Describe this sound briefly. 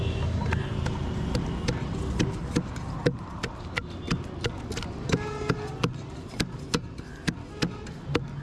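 Wooden pestle pounding a paste in a steel tin.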